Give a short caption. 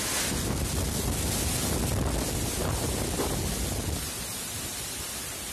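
Cyclone-force wind blowing in strong gusts and buffeting the microphone with a heavy rumble.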